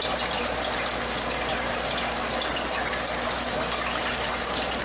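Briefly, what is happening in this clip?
Aquarium water trickling and dripping steadily, with small scattered ticks over a steady low hum.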